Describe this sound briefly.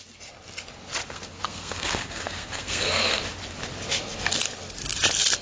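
Handling noise from a rubber pet-grooming glove: scattered rustles, crinkles and clicks.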